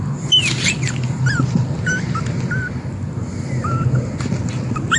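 Pomeranian puppy giving short, high-pitched whimpers, with a sharp yip about half a second in, over a low steady hum.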